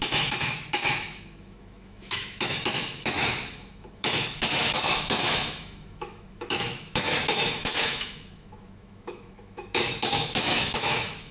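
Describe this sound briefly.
Hammer blows on a steel screwdriver driven into a gear-shift mechanism clamped in a vise, with sharp metallic strikes and a short ring.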